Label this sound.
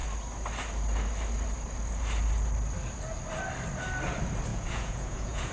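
bird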